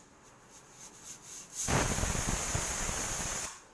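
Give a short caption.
Pressure cooker whistling on high flame.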